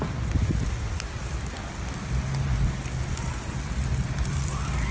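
Bacon sizzling in a wire grill basket over a wood campfire, a steady hiss with a few sharp crackling pops from the fire. A low rumble runs underneath, joined by a steady low hum about halfway through.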